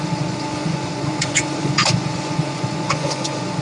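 Low steady room hum with a few faint clicks and taps, the clearest about one and a half and two seconds in: handling noise as a pair of wire strippers is picked up and brought over.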